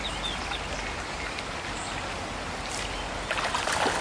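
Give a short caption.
Stream water running steadily.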